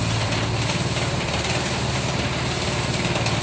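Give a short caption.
DTF film printer and its powder-shaker and curing unit running, a steady low machine hum under fan noise.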